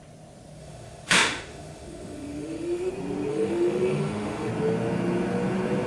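A K40 laser cutter's power switch clicks on about a second in, then a fan motor in the machine spins up, its whine slowly rising in pitch over a steady hum that grows louder.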